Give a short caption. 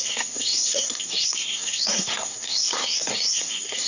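Hands working a plastic bottle, wooden sticks and a rubber band, making irregular taps, crinkles and rustles.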